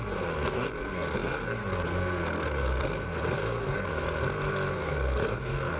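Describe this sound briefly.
2017 Honda CRF450R's single-cylinder four-stroke engine under hard riding, revving up and dropping back again and again as the rider accelerates, shifts and rolls off around a dirt track.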